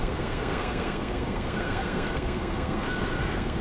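Cordless drill with a tapered countersink bit running in several short bursts while boring pilot holes into the wood, heard faintly.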